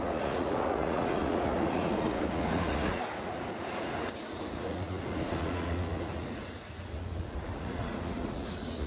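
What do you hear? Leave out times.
Double-stack container freight train passing close by: steel wheels clacking over the rails, with high-pitched wheel squeal at a few points.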